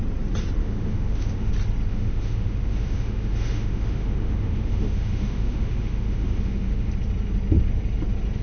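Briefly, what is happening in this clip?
GAZ-A68R52 City minibus on the move, heard on board: a steady low drone of engine and road.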